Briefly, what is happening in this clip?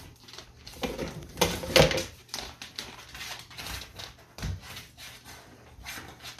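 A pot-bellied pig and a dog nuzzling face to face make a string of short, breathy sniffs and snuffles.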